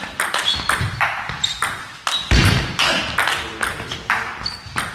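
Table tennis rally in a gym hall: the plastic ball clicks back and forth off the bats and the table, each click echoing. There is a heavy thump about two and a half seconds in, and a few brief shoe squeaks on the hall floor.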